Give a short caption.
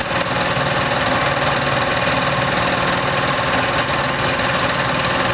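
Organic-waste chopper with a twelve-blade cutter, belt-driven by a stationary single-cylinder diesel engine, running steadily while shredding organic waste for compost.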